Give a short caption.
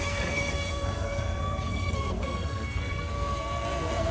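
Brushless electric RC speed boat motor whining at full speed, its pitch sliding up and down as the boat runs past and turns.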